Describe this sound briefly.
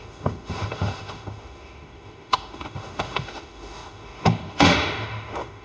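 Irregular knocks, clicks and clunks, like tools and parts being handled at a car being worked on. A few louder bangs stand out.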